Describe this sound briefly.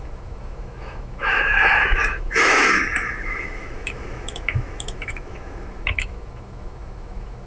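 Scattered clicks of a computer mouse and keyboard keys as objects are moved with shortcuts.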